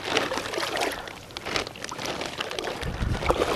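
Shallow sea water splashing and sloshing as hands work a fishing net and take a flounder out of it: irregular small splashes and drips. Wind starts buffeting the microphone about two and a half seconds in.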